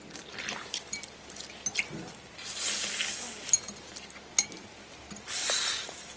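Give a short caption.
Hands squeezing and kneading a water-soaked slow-rising foam squishy in a bowl of water: irregular wet squelches, sloshes and drips with small sharp clicks.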